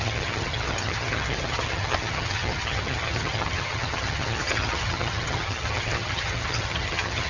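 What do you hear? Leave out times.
Steady rain falling, an even hiss with individual drop hits scattered through it, over a steady low rumble.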